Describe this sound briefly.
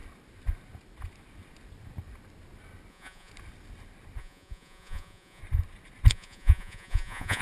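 Mountain bike riding down a rough dirt and stone trail: low wind rumble on the microphone, with the bike rattling and clicking over the ground.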